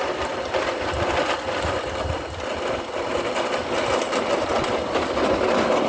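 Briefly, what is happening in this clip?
Small engine of lawn equipment running steadily off to one side, its sound swelling and easing.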